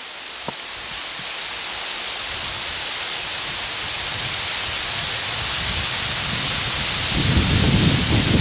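Wind noise growing steadily louder, with low rumbling gusts buffeting the microphone from about seven and a half seconds in.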